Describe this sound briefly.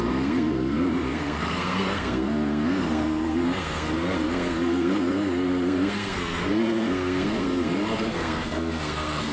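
Motocross dirt bike engine racing on a dirt track, heard from on board: its note climbs and falls over and over with throttle and gear changes through the turns and jumps.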